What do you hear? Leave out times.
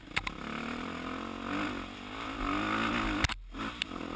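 Dirt bike engine revving up and falling back in repeated surges as the bike is ridden along a rough woods trail, with sharp knocks and clatter scattered throughout.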